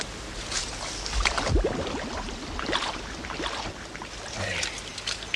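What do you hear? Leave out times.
Shallow creek water sloshing and splashing in irregular bursts as a man wades and stirs the muddy water with a stick.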